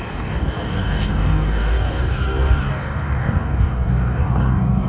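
A low, steady rumble with a faint hum in it, getting a little stronger about a second in.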